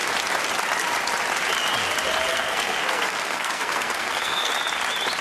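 Theatre audience applauding, a dense wash of many hands clapping.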